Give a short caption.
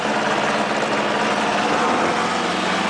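Engine of a front-engined Formula Junior racing car running at low revs as it is driven slowly, heard close from the car itself, its pitch rising and falling a little with the throttle.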